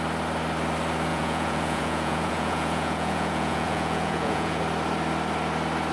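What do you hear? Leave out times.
Diesel engine of a Timberking 2000 band sawmill running steadily, as the hydraulically driven saw head lowers to the next cut.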